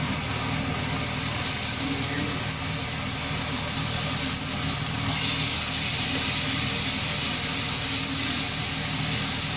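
Raw chicken pieces sizzling in hot oil with onion and ginger in a cooking pot, searing unstirred just after going in; the sizzle grows louder about five seconds in, over a steady low hum.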